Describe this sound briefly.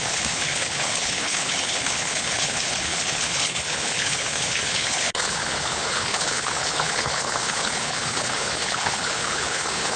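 Shallow stream rushing over mossy rock, a steady wash of water noise.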